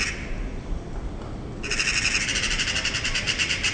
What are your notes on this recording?
A little quarrel between Crows and Magpies.